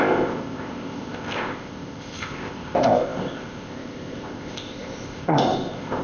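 Three sudden knocks about two and a half seconds apart, each dying away over half a second, the first the loudest: drinking glasses being set down on a wooden table during a wine tasting.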